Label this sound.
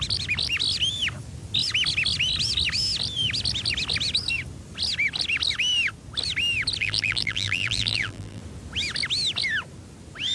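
bird calls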